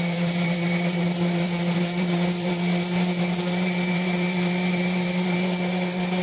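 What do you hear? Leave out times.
Electric random-orbit palm sander running steadily while sanding a wooden 2x4 block: a constant motor hum with a high whine over it.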